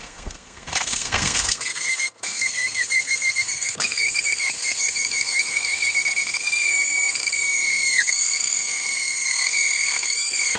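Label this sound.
demolition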